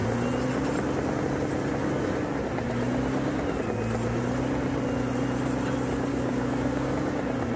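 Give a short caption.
Caterpillar D7R bulldozer's diesel engine running hard as the dozer pushes through brush. Its pitch sags and climbs back several times, and a faint high whine rises and falls with it.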